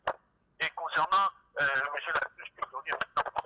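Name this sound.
telephone voice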